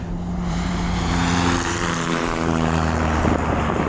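A light propeller aircraft's engine running steadily, growing louder over the first second or so as it comes closer.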